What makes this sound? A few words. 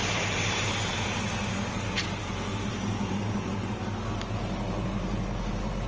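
car engine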